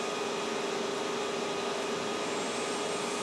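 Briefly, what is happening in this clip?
Steady background hum and hiss with one constant mid-pitched tone running unchanged, heard in a pause between recited verses.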